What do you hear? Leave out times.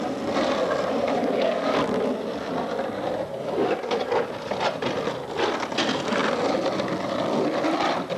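Skateboard wheels rolling over the rough, cracked concrete of an empty swimming pool, a steady grinding rumble broken by sharp clacks and knocks of the board on the concrete.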